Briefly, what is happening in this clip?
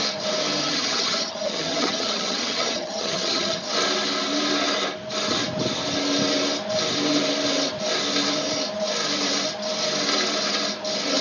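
Hand-held turning chisel cutting a spinning segmented wood-scrap vase on a wood lathe.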